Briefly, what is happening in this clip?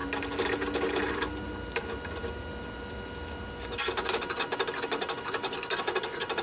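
Edged hand tool shaving a wooden axe handle blank held in a vise: bursts of quick, uneven scraping strokes.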